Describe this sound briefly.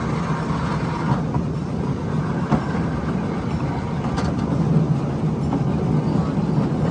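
Ride-on miniature railway train rolling along its track: a steady rumble of the cars' wheels on the rails, with a few sharp clicks.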